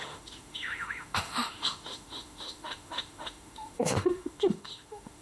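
Pet budgerigar chattering and warbling close to the microphone: a fast run of short chirps, clicks and squeaky warbles, with a louder burst about four seconds in.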